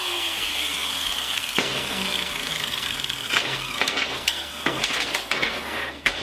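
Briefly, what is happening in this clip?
Angle grinder on the welds of a steel frame, its high whine slowly falling as it winds down. Sharp metal knocks and clanks follow as the steel frame is handled.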